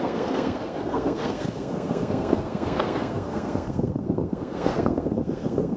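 Wind buffeting a Contour Roam II action camera's microphone while riding down a groomed snow run, with the hiss and scrape of edges carving packed snow swelling every second or two.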